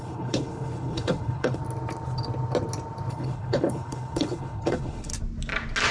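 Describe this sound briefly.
Hex key clicking and ticking irregularly in the screw heads as a vertical grip's M-LOK rail mount is tightened down.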